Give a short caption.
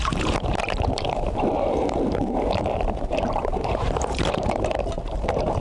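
Water gurgling and sloshing around a camera dipped underwater, muffled and churning, with irregular small clicks and knocks.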